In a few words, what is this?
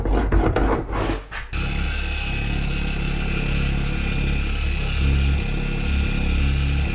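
polisher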